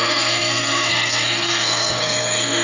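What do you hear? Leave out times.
Handheld laser cleaner ablating carbon and rust from an engine cylinder head, a steady crackling hiss as the pulsed beam scans the metal, over the machine's steady hum.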